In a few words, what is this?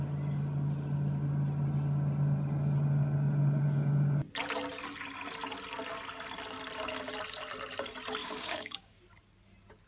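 pouring water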